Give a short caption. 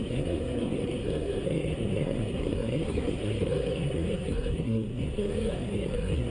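BMW 1 Series M Coupe's twin-turbo 3.0-litre inline-six pulling hard under load, held mostly in third gear. Heard from inside the cabin, its pitch rises and falls gently through the corners, with a few brief dips in level, over steady tyre and wind noise.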